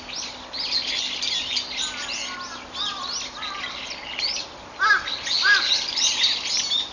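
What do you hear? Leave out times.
Small songbirds chirping and twittering busily, many quick high notes overlapping throughout, with a few short, lower calls mixed in.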